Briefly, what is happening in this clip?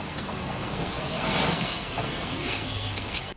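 Mattress tape edge sewing machine running, stitching the border tape onto a mattress.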